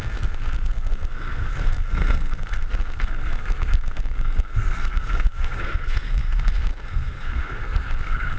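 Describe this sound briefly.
Mountain bike descending a dirt trail, recorded on the rider's body-mounted camera: heavy wind rumble on the microphone with the constant rattle and knocking of the bike and its tyres over the rough ground. A steady high hum runs through it.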